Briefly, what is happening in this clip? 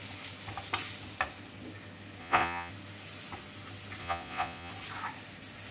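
Spatula stirring and scraping flour-coated green peppers in a nonstick frying pan, with a faint sizzle as the flour toasts in the oil. Scattered clacks of the spatula against the pan.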